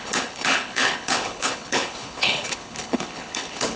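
Tarot cards handled and laid down on a wooden table: a sharp card snap about three times a second for the first two seconds, then a few softer taps.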